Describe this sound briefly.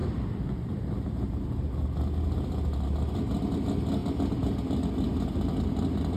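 Engines of classic American cars running as they drive slowly past one after another, a steady low engine sound throughout.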